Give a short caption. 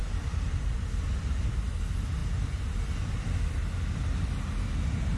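NJ Transit multilevel passenger train passing on a nearby track.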